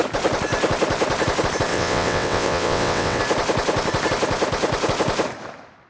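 Stag 15 Tactical AR-15 rifle firing a rapid semi-automatic string, about five shots a second, as the magazine is emptied as fast as the trigger can be pulled. The shooting stops about five seconds in, and the echo dies away.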